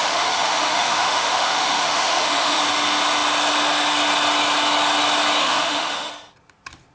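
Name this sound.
heat gun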